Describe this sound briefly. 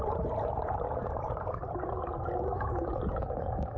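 Water rushing and gurgling as heard by a camera held underwater beside a moving canoe.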